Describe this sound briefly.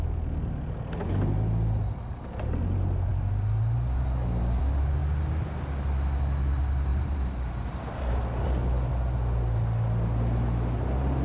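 Mitsubishi Pajero off-roader's engine running under load as it drives through deep mud, its revs stepping up and down.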